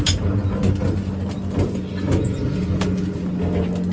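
Low steady hum with a few scattered knocks and clicks as rifles and gear are handled in a mock trench.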